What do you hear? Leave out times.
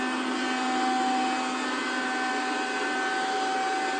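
Small robot vacuum cleaner running steadily across a hard wooden floor: a constant motor and fan whine with a few steady high tones over the suction noise.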